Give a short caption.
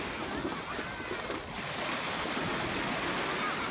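Small waves breaking and washing in the shallows of a sandy beach.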